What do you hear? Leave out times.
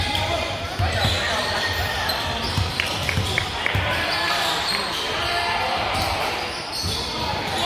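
Gym crowd chatter, with overlapping voices of spectators and players echoing in a large hall, and an occasional basketball bounce on the hardwood floor during a free-throw stoppage.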